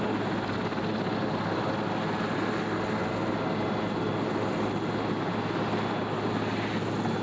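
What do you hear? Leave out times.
Sikorsky HH-3F Pelican helicopter running on the ground with its twin turbine engines and main rotor turning. It makes a steady loud rush with a low hum and a thin high turbine whine over it.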